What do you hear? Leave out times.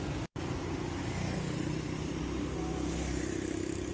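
Steady road traffic, cars and motorcycles running past on a busy street, with no single vehicle standing out.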